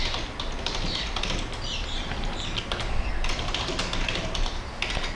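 Typing on a computer keyboard: a run of quick, light keystrokes.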